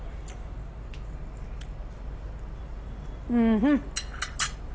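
Metal fork tapping and clinking against a bowl and plate: a few faint taps, then three sharp clinks. Just before the clinks, about three and a half seconds in, a woman gives a short 'mmm' hum while tasting food.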